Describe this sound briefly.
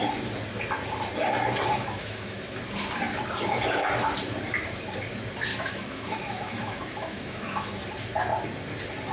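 Water pouring in a stream into a filling bathtub.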